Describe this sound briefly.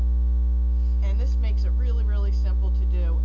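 Loud, steady electrical mains hum with a ladder of overtones, a hum fault in the recording itself that drowns out the quiet handwork.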